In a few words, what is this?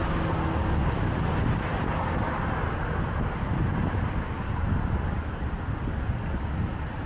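road traffic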